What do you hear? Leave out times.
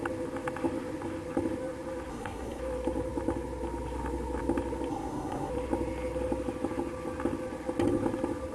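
Wind rushing over the camera microphone during a tandem paraglider flight.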